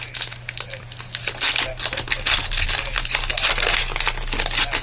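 Foil wrapper of a baseball card pack crinkling as it is torn open by hand. It starts with a few scattered clicks and becomes a dense crackle from about one and a half seconds in.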